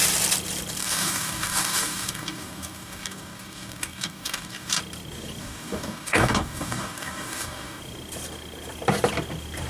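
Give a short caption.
Clicks and rubbing of hands working among rubber spark plug wires and hoses on a Chevy 7.4 L (454) V8.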